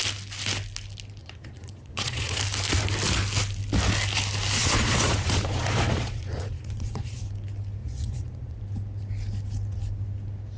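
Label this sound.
bubble wrap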